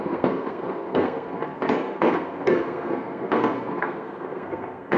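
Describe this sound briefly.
Fireworks display going off.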